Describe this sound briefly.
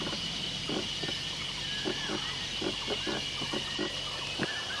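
Forest ambience: a steady high-pitched insect drone, with many short, irregular chirps and clicks over it.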